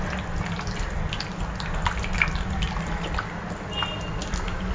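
Hands squishing raw chicken pieces through a thick yogurt-and-spice marinade in a glass bowl: faint, irregular wet squelches and small clicks over a steady low hum.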